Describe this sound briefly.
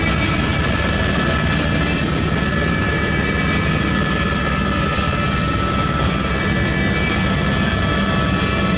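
Helicopter engine and rotor noise heard from inside the cabin in flight.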